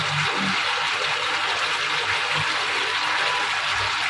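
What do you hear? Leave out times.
Rohu fish curry with potatoes and green beans simmering and sizzling in a frying pan: a steady hiss and bubble with a few soft knocks.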